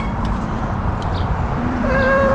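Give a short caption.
Wind and road noise from riding a bicycle.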